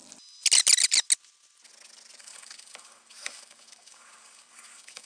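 Beef being torn apart by hand: a quick run of sharp, wet crackles about a second in, then faint scattered crackling as the shredded layers are pulled back.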